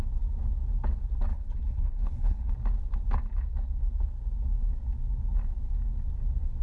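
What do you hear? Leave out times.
Steady low rumble of a car driving in traffic, heard from inside the cabin, with a few light clicks or rattles scattered through it.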